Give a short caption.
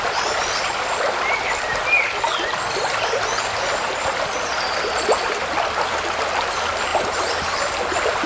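Steady rush of a rocky forest stream and small waterfall, with scattered brief high chirps over it.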